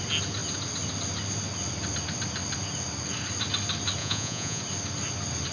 Ubud, Bali, Indonesia - Night frogs and crickets